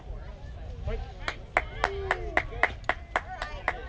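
A single sharp smack at the start, like a pitched softball hitting the catcher's mitt. From about one and a half seconds in, players clap in an even rhythm, about four claps a second, while voices chant along: a team cheer.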